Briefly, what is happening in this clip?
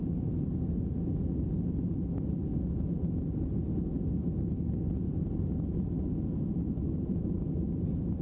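Boeing 767-300ER jet engines heard from inside the cabin during the takeoff roll.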